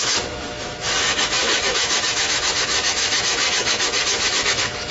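Sandpaper rubbed by hand over dried filler putty on a plastic model's saucer: rapid back-and-forth strokes, about six a second. They start about a second in and stop shortly before the end.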